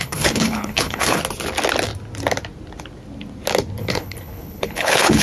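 Plastic security bag crinkling and rustling as it is handled, with a few sharp clicks. It goes quieter in the middle, then louder crinkling starts about five seconds in.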